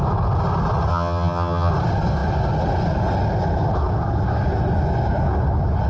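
Jet engines of a Boeing 737 airliner running as it moves along the runway: a loud, steady deep rumble with a hiss above it.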